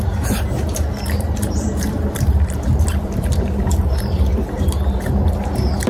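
Close-up eating sounds: chewing with small wet mouth clicks and smacks, and fingers mixing rice on a plate. One sharper, louder sound comes about six seconds in.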